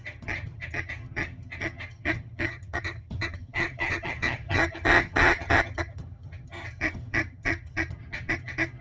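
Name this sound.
duck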